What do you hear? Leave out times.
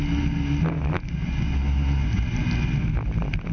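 A Biland SA250 kart's four-stroke engine heard from on board, racing on a wet track. Its pitch climbs steadily under throttle.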